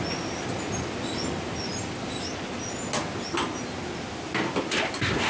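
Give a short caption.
Circlip pliers fitting a circlip into its groove on a lathe headstock spindle.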